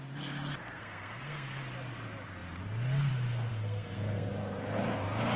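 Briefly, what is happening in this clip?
A rally car's engine at full stage pace, its revs climbing and dropping again and again through gear changes, growing louder as the car approaches.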